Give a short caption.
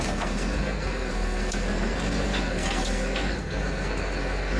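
A heavy scrapyard machine's diesel engine running steadily while its steel grapple tears metal parts and panels out of a bus body, with crunching, cracking and clanging metal.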